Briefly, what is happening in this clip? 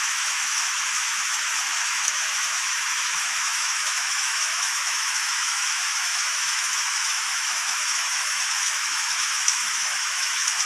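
Steady rain falling on wet ground and puddles: an even hiss of many drops that keeps up without a break.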